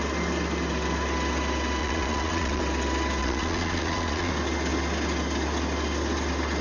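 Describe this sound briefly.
Hitachi wheeled excavator's diesel engine running steadily under work while it digs and loads soil, with a few sharp knocks scattered through.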